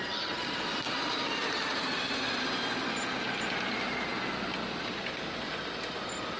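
Tamiya 1/14 scale radio-controlled trucks driving across paving stones: a steady whine of small electric motors and gears over the noise of rolling tyres, with scattered light clicks.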